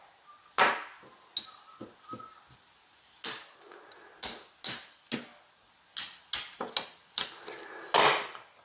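Casino chips clacking together as they are picked up, stacked and set down on a craps layout to press bets: about a dozen sharp, irregular clacks, several with a brief high ring.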